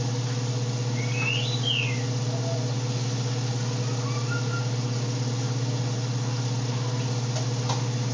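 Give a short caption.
Steady mechanical hum with a hiss, as from a running kitchen appliance or fan.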